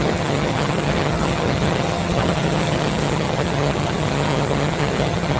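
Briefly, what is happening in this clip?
Steady rushing of wind and rough sea surf.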